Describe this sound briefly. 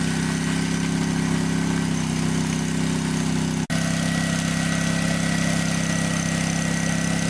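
Engine of a large water pump running steadily under load, pumping water out of a lake. Its pitch and level shift slightly a few times.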